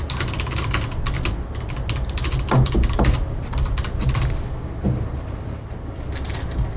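Computer keyboard typing in quick clicks, with a couple of short falling squeaks about two and a half seconds in. Near the end, a foil trading-card pack crinkles loudly as it is handled and opened.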